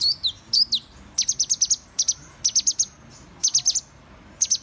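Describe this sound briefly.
Van Hasselt's sunbird calling.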